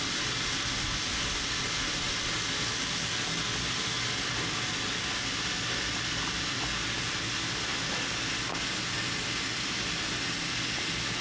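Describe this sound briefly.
Micro K'nex roller coaster running: the small electric lift motor and chain make a steady whirring hiss with a low hum and the odd click.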